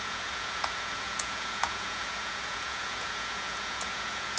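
Glitter slime being poked and squished with fingertips, giving about five faint, soft clicks and pops, spread out, over a low hiss.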